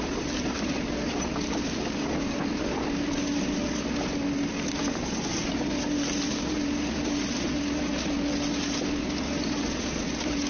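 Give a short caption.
Hydraulic excavator's diesel engine running steadily under working load, a constant hum heard from the operator's cab, with a few faint clicks as the bucket works through brush.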